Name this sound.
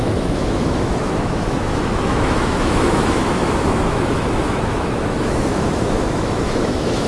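ocean surf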